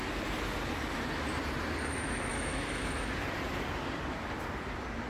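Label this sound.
traffic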